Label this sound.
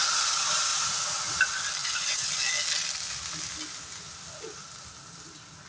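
sizzling fat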